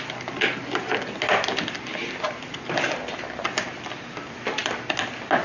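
Irregular light plastic clicks and taps as fingers press a plastic hubcap onto the wheel of a battery-powered ride-on toy car.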